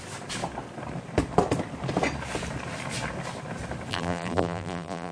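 Handling noise from a phone being carried and set in place: faint scattered knocks, clicks and rubbing, with a low hum under them.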